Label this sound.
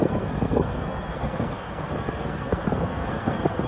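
jet airliner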